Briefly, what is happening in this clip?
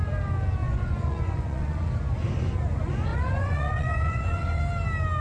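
A siren wailing.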